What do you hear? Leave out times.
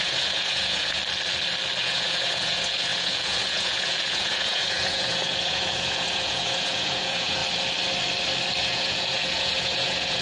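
Chicken livers deep-frying in a pot of hot oil.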